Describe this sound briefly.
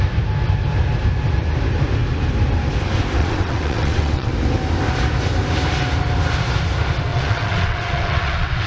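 Boeing 747-8 freighter's four GEnx jet engines at takeoff thrust during the takeoff roll: a loud, steady jet rumble with a whine that slowly drops in pitch as the aircraft passes.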